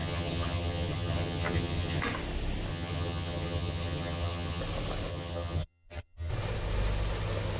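Mutton curry simmering in an open stainless-steel pressure cooker on the stove: a steady bubbling hiss over a low hum, with a single sharp click about one and a half seconds in. The sound drops out for a moment a little after five and a half seconds in.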